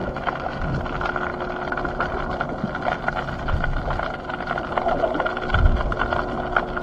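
Muffled underwater sound picked up by a GoPro in its waterproof housing: a steady hum with a haze of faint crackles and a few dull thumps.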